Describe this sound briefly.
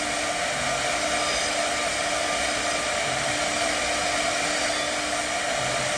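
A workshop machine running steadily: an even whirring hiss with a few steady hum tones and no change in pace.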